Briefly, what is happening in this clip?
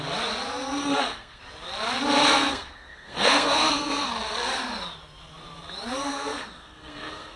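XK X350 quadcopter flying overhead: its motors and propellers buzz.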